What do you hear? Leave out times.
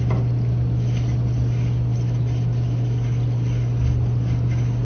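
Reef aquarium running.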